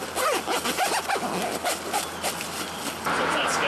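Zipper of a fabric duffel bag being pulled in a series of short strokes, then a change to a steady outdoor background with faint voices near the end.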